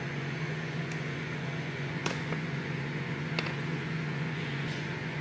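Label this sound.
microwave oven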